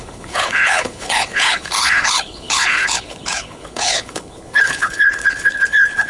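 A bird and a duck squawking at each other in a string of short, harsh calls. About four and a half seconds in, a flute starts playing quick high notes.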